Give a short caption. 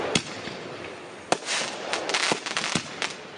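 Weco Casino Royal 36-shot, 25 mm F2 firework battery firing.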